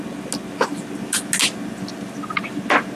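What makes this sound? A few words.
lip smack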